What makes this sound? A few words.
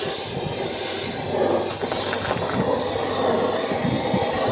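gas torch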